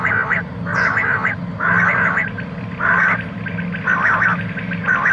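Common quail calling: a series of short, raspy notes repeated about once a second, over a faint steady low hum.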